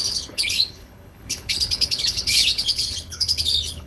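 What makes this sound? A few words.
lovebird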